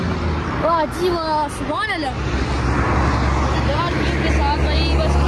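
A road vehicle going by close at hand: a low engine drone and rushing tyre noise swell up about halfway through.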